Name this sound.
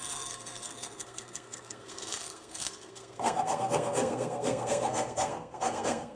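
bandsaw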